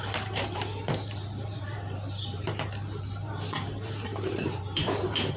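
Fingers rubbing and pressing on an inflated latex balloon and clear tape stuck to it: scattered rubbery squeaks and small clicks, with a couple of sharper taps in the second half, over a low steady hum. The balloon does not pop.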